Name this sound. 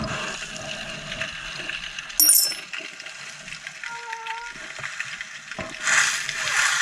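underwater bubbles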